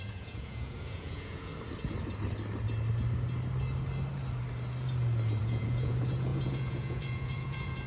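A train running close by at a grade crossing: a loud, low, steady rumbling hum that grows louder about two seconds in and holds, with a brief dip in pitch midway.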